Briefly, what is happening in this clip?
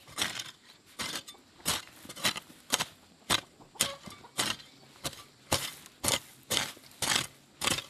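A garden hoe chopping into weedy soil in repeated sharp strikes.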